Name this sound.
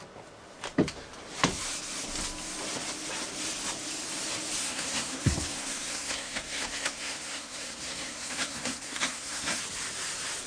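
cloth rubbing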